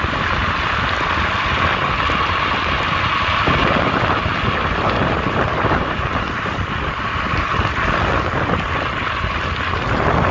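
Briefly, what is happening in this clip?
Steady rushing of wind on the microphone and tyres rolling on asphalt while riding along a paved road, with a few brief swells.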